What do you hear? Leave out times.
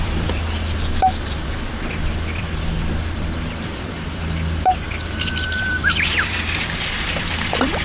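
Outdoor ambience on a small fishing boat on a lake.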